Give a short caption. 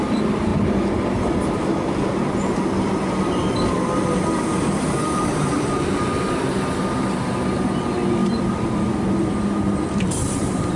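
Comeng electric suburban train pulling out of the station and running past, a steady rumble of motors and wheels on the track.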